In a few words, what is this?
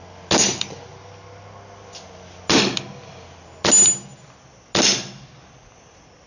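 air pistol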